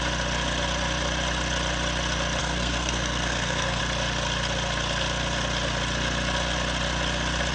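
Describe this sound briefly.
Small propane-fuelled engine with a GEET fuel processor, idling steadily.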